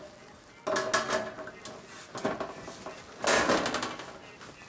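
Metal side panel of a PC case being fitted to the case frame: a series of metal clanks and rattles as its pegs are seated into the frame's cutouts. The loudest clank comes about three seconds in and rings briefly.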